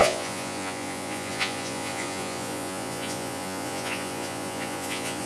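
Batter-coated bitter gourd slices deep-frying in hot oil: a steady sizzle with scattered pops and crackles, a sharper pop just after the start and another about one and a half seconds in.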